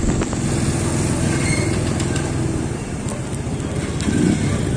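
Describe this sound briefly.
Street traffic with motorcycle engines running and passing close by, along with people's voices.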